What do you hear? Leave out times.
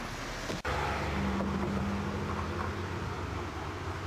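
Road traffic: cars passing one after another, each swelling and fading.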